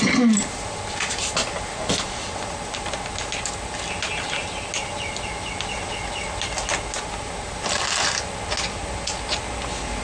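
Small seashells clicking and clattering against each other and the canvas as they are picked up and pressed into place: scattered sharp taps, with a busier rattle at the start, the loudest moment, and again about seven and a half seconds in.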